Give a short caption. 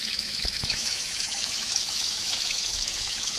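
Water from an Aquascape spillway bowl pouring over its lip into a garden pond.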